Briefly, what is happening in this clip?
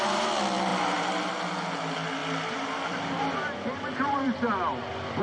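Two Pro Outlaw 632 drag cars' big-block V8 engines holding at the starting line with a steady low drone.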